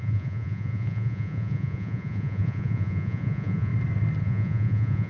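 C-5 Galaxy's jet engines running in flight: a low rumble with a steady high whine over it, slowly growing louder.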